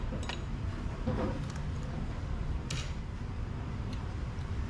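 A steady low rumble with a few short, sharp clicks of cutlery against a plate; the loudest click comes about three seconds in.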